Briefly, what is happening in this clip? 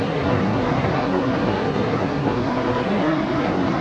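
Steady in-flight drone of a Pipistrel Virus SW light aircraft, engine and propeller with rushing airflow, unchanging in level and pitch.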